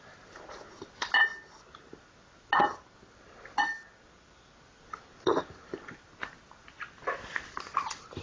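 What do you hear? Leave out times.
Someone eating scrambled eggs from a plate: cutlery clinks sharply and irregularly against the plate, with chewing in between.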